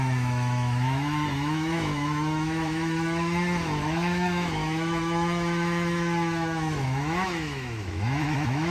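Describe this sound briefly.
Chainsaw cutting steadily under load.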